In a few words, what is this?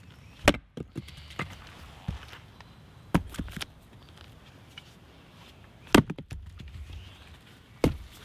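saw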